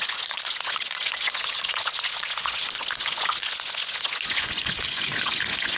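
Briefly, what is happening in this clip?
Belyashi deep-frying in hot oil in a cast-iron pan: a steady sizzle with dense crackling.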